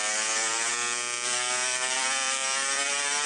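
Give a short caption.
AC TIG welding arc from a Miller inverter welder buzzing.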